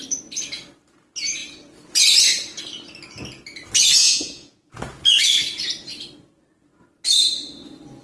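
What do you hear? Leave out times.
Pet birds calling.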